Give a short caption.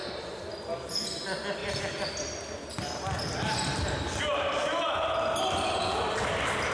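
Futsal game in an echoing sports hall: voices calling out across the court over the knocks of the ball being kicked and bouncing on the wooden floor.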